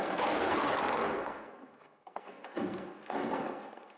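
About 50 empty plastic PET drink bottles poured out of a plastic tote into the hopper of a container-counting machine: a loud, dense clatter of hollow plastic knocking together and against the hopper that fades after a second or so, followed by a shorter clatter about three seconds in.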